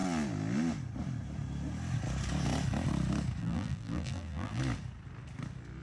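Enduro dirt bike engine revving up and down in repeated throttle bursts as the bike rides past close by, loudest through the middle.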